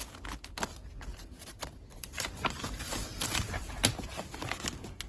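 Paper rustling with soft ticks and taps: the pages, pockets and paper inserts of a handmade junk journal being handled and turned.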